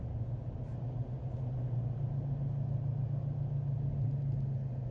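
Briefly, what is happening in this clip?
Car engine and road noise heard from inside a moving car: a steady low hum whose pitch rises and falls a couple of times as the car speeds up and slows.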